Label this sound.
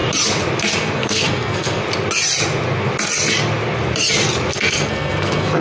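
spoon stirring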